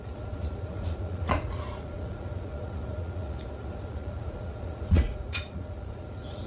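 A knife cutting a whole pineapple and knocking on a wooden cutting board: a light knock, then a heavy thump about four and a half seconds in followed quickly by a lighter knock. A low steady hum runs underneath.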